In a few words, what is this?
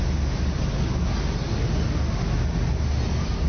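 boat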